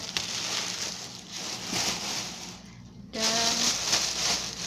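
A shopping bag of vegetables rustling and crinkling as it is rummaged through and an item is pulled out, in two long spells with a short pause about three seconds in.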